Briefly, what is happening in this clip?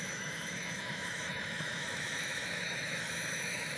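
Small model-jet turbine (JetMunt M70XBL) running as the RC L-39 sits and taxis on the runway: a steady high whine over a broad rush of exhaust.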